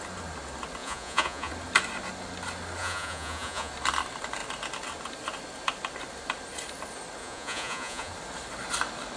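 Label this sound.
soldering iron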